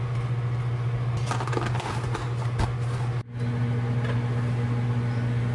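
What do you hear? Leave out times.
Ground meat sizzling in a frying pan as it is stirred with a fork, over a steady low appliance hum.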